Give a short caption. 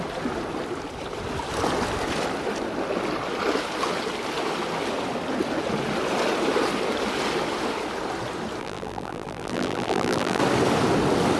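Sea waves washing and breaking against the rocks of a breakwater.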